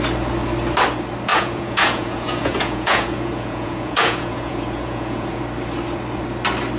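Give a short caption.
Capacitive-discharge spot welds firing through a handheld single-probe electrode into aluminium sheet: a series of about nine sharp snaps at irregular intervals over a steady low hum.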